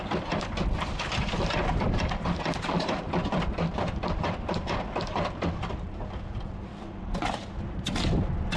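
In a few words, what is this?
concrete formwork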